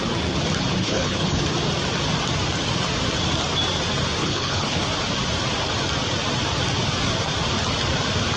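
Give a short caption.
Steady rain falling through forest canopy, an even hiss with a few scattered louder drop ticks.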